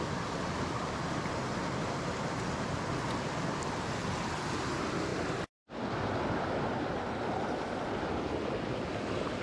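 Rushing mountain creek water, a steady loud hiss. It drops out to silence for a split second about halfway through, then comes straight back.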